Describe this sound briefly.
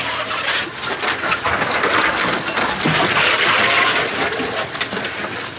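Branches and twigs scraping and snapping against an open safari vehicle as it pushes off-road through dense bush.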